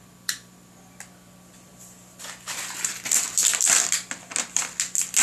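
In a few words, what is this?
plastic sheet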